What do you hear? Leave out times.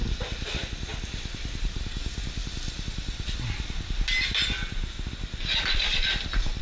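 Tuna steak searing on a gas grill and vegetables frying in a sauté pan, a steady sizzle over the low rumble of the burners, with a few louder bursts of sizzling and pan clatter.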